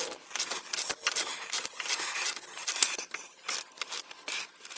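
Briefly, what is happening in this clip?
Hand ratchet clicking in quick runs as the front wheel bearing hub's mounting bolts, which are stuck hard with thread-locker, are turned out. It opens with a few louder separate bursts of sound.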